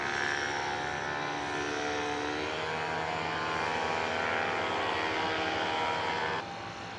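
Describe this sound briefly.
Powered paraglider's paramotor engine and propeller droning as it flies past, its pitch sliding up and down.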